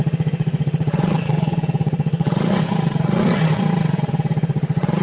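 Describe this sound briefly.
Gilera Nexus 125 scooter's single-cylinder four-stroke engine idling through two aftermarket exhausts in turn. First comes a black slip-on silencer, with a few short sharp sounds over the idle. After a brief break comes a LeoVince silencer idling steadily.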